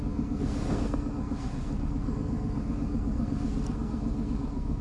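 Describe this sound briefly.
An engine running steadily at an even speed, a constant low hum with its overtones.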